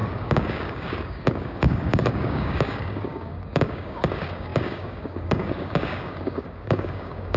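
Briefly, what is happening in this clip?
Aerial fireworks going off in quick, irregular succession.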